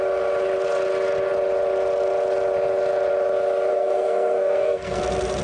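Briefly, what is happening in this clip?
A train whistle held in one long, steady chord of several notes.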